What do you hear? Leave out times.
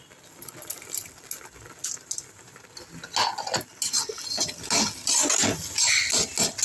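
Steel spatula stirring and scraping wilted gongura leaves in an iron kadai, metal scraping on metal.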